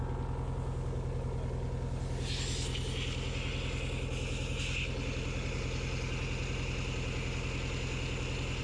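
Mercury outboard motor idling steadily on flush muffs. From about two and a half seconds in, a steady hiss of compressed air is blown up through the open thermostat housing, blasting water and trapped sand out of the cooling passages, until it cuts off sharply near the end.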